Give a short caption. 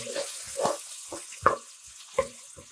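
Diced bacon sizzling in a nonstick frying pan while a wooden spatula stirs it, with short clacks and scrapes of the spatula against the pan.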